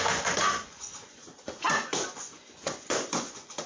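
Boxing gloves punching focus mitts: several short, sharp slaps in quick combinations from about a second in. For the first second a loud, drawn-out pitched whine comes before the punches.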